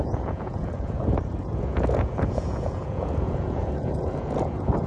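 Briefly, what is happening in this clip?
Wind buffeting the microphone of a phone on a Yamaha motor scooter riding at low speed: a dense, steady rumble with short gusts, over the scooter's running and road noise.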